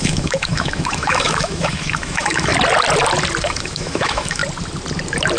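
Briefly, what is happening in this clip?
Canoe paddle strokes in calm water.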